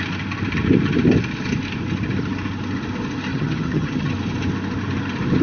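Kubota DC70 combine harvester's diesel engine and threshing gear running steadily as it cuts rice, with gusts of wind buffeting the microphone about a second in.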